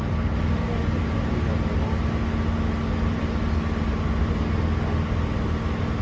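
Steady interior running noise of a Sydney Trains K set electric train: a low rumble with a steady hum over it, at an even level throughout.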